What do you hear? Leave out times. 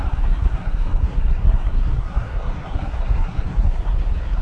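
Airbus A321 jet engines at taxi power as the airliner rolls past.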